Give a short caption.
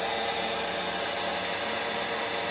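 Harrison M400 metal lathe running under a turning cut, the tool taking a long steel bar down to 24 mm diameter. A steady machine hum with hiss, while cutting fluid sprays onto the work.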